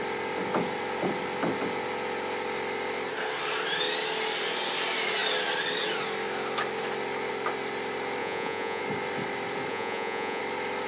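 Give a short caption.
A steady mechanical hum from a running machine. A few sharp knocks sound over it.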